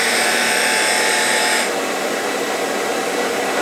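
Cutter of a CNC wood lathe cutting into a spinning wooden spindle: a loud, high rasping cut that stops sharply about two seconds in, over the steady hum of the running lathe. The cut is going rough, which the owner puts down to a cutter that might be getting dull.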